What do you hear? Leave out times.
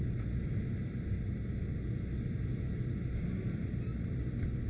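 Peterbilt 579's Paccar MX 12.9-litre diesel engine running at idle.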